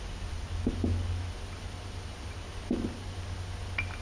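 A few soft knocks and a click as greasy clutch roller weights are pulled from a Yamaha Viking's primary clutch and set down on a shop towel: a close pair about a second in, one near three seconds and a sharper click near the end, over a low steady hum.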